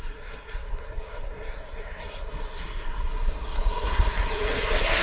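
Radio-controlled aerobatic model airplane's motor and propeller in flight, its pitch climbing slowly. Near the end it gets loud and the pitch drops sharply as the plane sweeps past close by. Low wind rumble on the microphone underneath.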